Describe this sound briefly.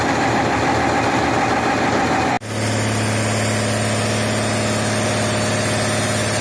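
Mercedes-Benz OM366 turbo-diesel straight-six running steadily on a dynamometer stand.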